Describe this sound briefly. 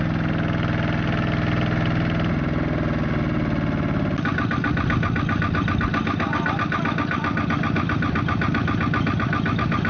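Single-cylinder diesel engine of a two-wheel walking tractor (power tiller) hauling a loaded rice-sack trailer through mud, running steadily under load.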